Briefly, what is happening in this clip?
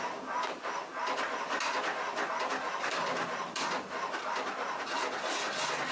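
Small home inkjet printer printing: a steady mechanical rasping whir from the carriage and paper feed, broken by scattered sharp clicks.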